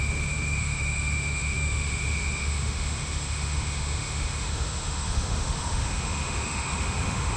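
Outdoor ambience: a steady low rumble under two continuous high, thin tones. The lower of the two tones stops about four and a half seconds in and comes back a little over a second later.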